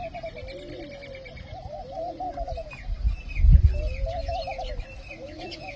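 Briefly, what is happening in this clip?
Birds calling.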